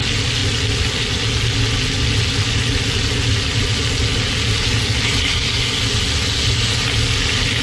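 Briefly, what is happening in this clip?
Thick cobia fillets sizzling steadily in a hot frying pan as they cook blackened, over a steady low hum.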